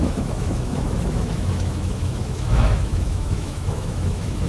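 Heavy rain falling with a low rumble of thunder, swelling briefly about three seconds in.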